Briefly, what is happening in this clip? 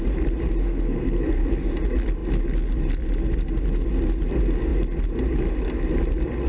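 Steady low rumble of wind buffeting and road vibration picked up by a camera mounted on a road bike's handlebars while riding in a group of cyclists.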